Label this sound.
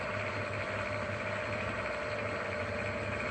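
milling machine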